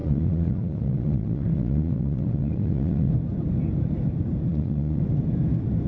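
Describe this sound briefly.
Steady in-flight cabin noise of an Airbus A330-300: the low, even rumble of its General Electric CF6-80E1 turbofans and the rush of air past the fuselage, heard inside the passenger cabin.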